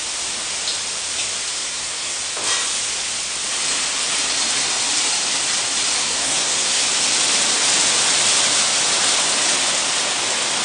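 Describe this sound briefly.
WashTec SoftWash rollover car wash at work: water spray and the spinning top and side brushes make a steady rushing hiss like heavy rain, swelling and easing a little as the brushes travel.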